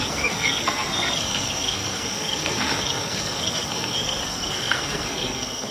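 Evening bush insect chorus: a steady high-pitched trill with a pulsing chirp beneath it, and a few short chirps over the top.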